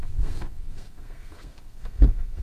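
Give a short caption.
Bedding being handled on a camper bed: fabric rustling with a few soft thumps.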